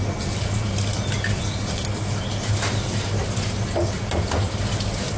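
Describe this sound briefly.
Wok cooking.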